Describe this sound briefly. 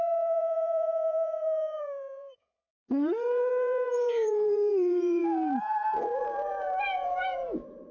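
Wolves howling.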